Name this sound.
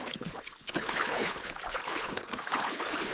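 wading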